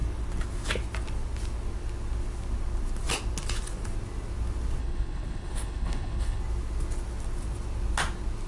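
A tarot deck being shuffled by hand, heard as a few sharp separate card snaps over a steady low hum.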